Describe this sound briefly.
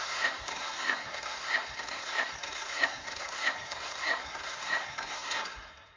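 Starter motor cranking a 1994 Acura Integra's four-cylinder engine with its spark plugs out, for a compression test.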